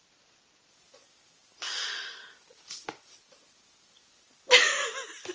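A woman sniffling and breathing shakily after crying: a breathy sniff about one and a half seconds in, a small click, then a louder, partly voiced sniffle near the end.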